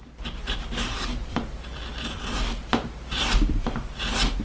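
Mini hand plane shaving the edge of a glued leather wallet piece in repeated short scraping strokes, with a few sharp clicks, trimming the layers flush and rounding over the edge.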